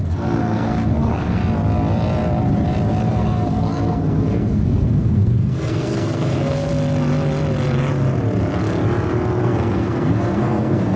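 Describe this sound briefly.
Engines of lifted 4x4 mud trucks revving hard at high rpm as they drive through deep mud, the pitch climbing and falling again and again.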